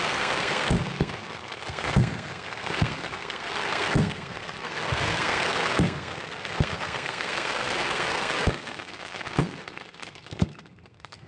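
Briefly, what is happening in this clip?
Aerial firework shells bursting.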